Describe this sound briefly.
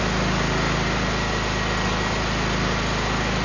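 A tractor engine running steadily at a constant speed.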